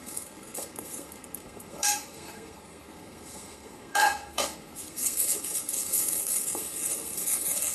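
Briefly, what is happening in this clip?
A steel spoon clinks a few times against a plastic cup while thick caramel is scraped into a piping bag.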